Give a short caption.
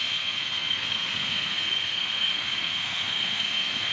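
Jet engines of Sukhoi Su-17 fighter-bombers running as they roll out and taxi after landing: a steady high whine over loud rushing noise.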